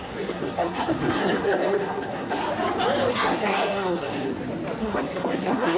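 Indistinct chatter of many voices talking at once, with no single clear speaker.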